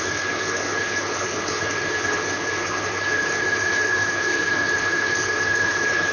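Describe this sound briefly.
Small electric flushing pump running with a steady high-pitched whine over water pouring from a tap and hose into a bathtub. It is circulating water through a combi boiler's heat exchanger to wash out rust and limescale sludge.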